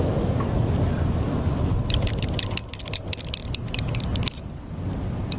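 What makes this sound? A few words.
metal tool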